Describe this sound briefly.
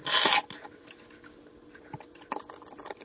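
Plastic LEGO bricks clicking and rattling as they are pressed onto a build and handled among loose pieces on a tabletop: irregular snaps and clatters, with a few louder bursts of rattling.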